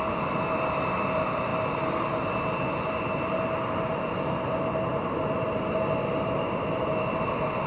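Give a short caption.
Boeing 787-8 Dreamliner's GEnx turbofan engines running at low thrust as the jet taxis: a steady jet hiss with a constant whine. It grows louder.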